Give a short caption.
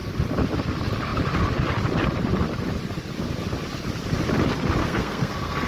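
Wind buffeting the microphone over the steady wash of breaking surf.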